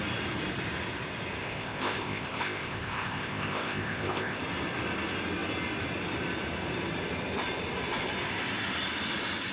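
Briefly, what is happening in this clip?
Passenger coaches of an arriving train rolling past, the wheels clicking over rail joints.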